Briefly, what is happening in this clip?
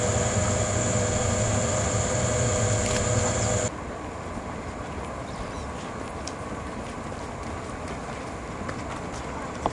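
Electric train's steady machinery hum with a high whine.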